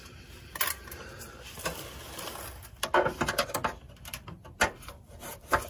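Scattered light clicks and clinks of a hand tool and metal parts being handled while the 8 mm bolt on the fuel filter bracket is undone. They come at irregular moments, with a short cluster a little after the midpoint.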